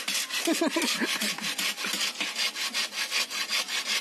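Hand saw cutting through a split bamboo slat in quick, even back-and-forth strokes.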